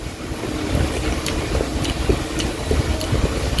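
Low, steady background rumble of room noise with a few faint ticks, heard in a pause between speech.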